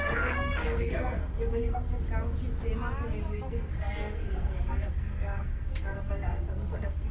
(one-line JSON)
{"title": "Zona Industriale, Porto Nuovo, Trieste, Italy - outside cafe ambience", "date": "2013-09-09 16:50:00", "description": "coffee break in a cafe at Zona Industriale, Porto Nuovo, an area with many small businesses, stores and warehouses.\n(SD702, DPA4060)", "latitude": "45.63", "longitude": "13.78", "altitude": "1", "timezone": "Europe/Rome"}